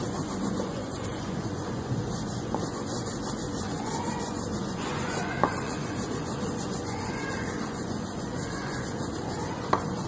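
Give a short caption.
A crayon scribbling rapidly back and forth on paper, a steady scratchy rubbing.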